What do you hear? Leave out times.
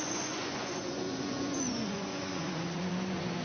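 Multirotor drone's electric motors and propellers whining, heard from the drone's own camera; the pitch drops and rises several times with the throttle.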